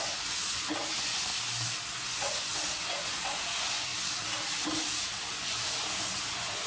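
Pork and green chili peppers sizzling steadily in a frying pan as they are stir-fried with a wooden spatula, which knocks sharply against the pan a few times.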